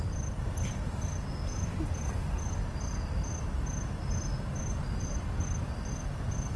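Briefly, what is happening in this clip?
Crickets chirping in a steady, even pulse over the low rumble of a CSX freight train's cars rolling past.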